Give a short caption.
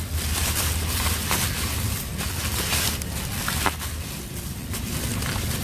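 Plastic bubble wrap rustling and crinkling as it is pulled open and unwrapped by hand, with scattered sharp crackles over a steady low rumble.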